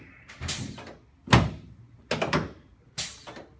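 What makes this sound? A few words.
chiropractic table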